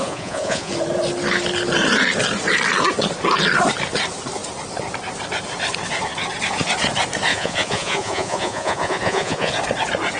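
A puppy and an adult dog play-fighting: a brief whine, then a few loud growls between about one and a half and three and a half seconds in, followed by steady, rapid panting.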